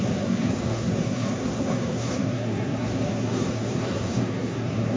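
Electrochemical etching unit humming steadily, with faint scratchy rubbing of the electrolyte-soaked contact pad over the stencil on the stainless blade as the logo is etched. A sharp click near the end.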